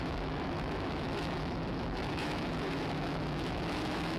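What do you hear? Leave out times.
Race car engines rising in pitch several times as cars accelerate past, under a loud constant rushing noise.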